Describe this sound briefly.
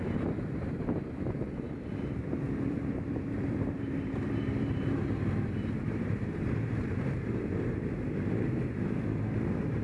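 Motorcycle engine running at road speed, heard close from the bike itself, with wind noise on the microphone.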